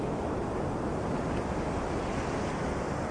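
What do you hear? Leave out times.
Ocean surf rolling onto a beach.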